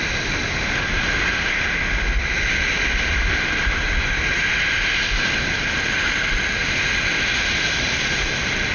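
Small waves breaking and washing up a shingle beach, a steady noise of surf on pebbles, with uneven wind rumble on the microphone.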